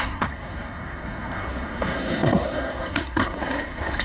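Skateboard on concrete: a series of sharp wooden clacks as the board pops and lands, a couple of them close together about two and a half seconds in, with the wheels rolling over the concrete between them.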